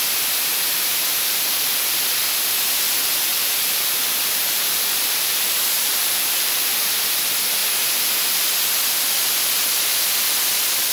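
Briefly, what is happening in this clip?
Dry ice blasting nozzle spraying a loud, steady hiss of compressed air and dry ice pellets against stainless steel, blasting off limescale.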